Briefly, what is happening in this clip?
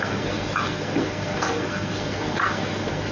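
Milk poured from a carton and a glass measuring cup into a bowl of batter.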